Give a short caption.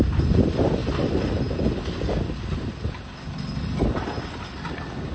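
Demolition excavator with a hydraulic crusher jaw breaking up a concrete floor slab: the diesel engine and hydraulics run under load, with irregular crunching and clattering of concrete and rubble falling.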